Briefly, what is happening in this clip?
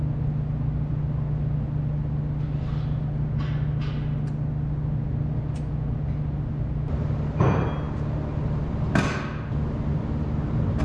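A handful of sharp metallic knocks and clicks from hand tools and steel bearing parts being handled on a forklift mast during a bearing change.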